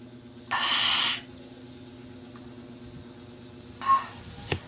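Mukbang eating sounds: a loud, breathy mouth sound lasting under a second, about a second in. Near the end comes a short squealing laugh, then a sharp click of the metal spoon against the plastic tub. A steady low hum runs underneath.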